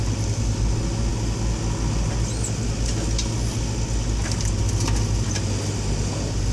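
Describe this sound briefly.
JCB backhoe loader's diesel engine running steadily under load as the backhoe digs soil.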